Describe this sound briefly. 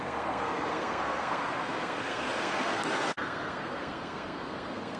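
Electric multiple unit running past close by, with a faint steady whine early on.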